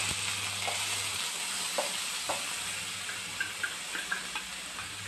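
Onion, ginger and garlic paste sizzling as it hits hot oil tempered with mustard seeds, cumin and curry leaves in a nonstick pan, easing slowly as it settles. A few light clicks of a small steel bowl scraping the paste against the pan.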